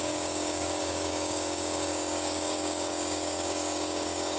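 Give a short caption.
Toyota Yaris engine running at a steady idle during an engine decarbonising treatment, with a loud steady hiss of compressed air through the pressurized cleaning-fluid canister.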